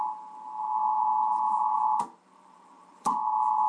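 Capehart AN/WRR-3A Navy tube receiving set giving out a steady whistle near 1 kHz, which fades briefly about half a second in. About two seconds in a sharp click cuts the tone off, and about a second later a second click brings it straight back.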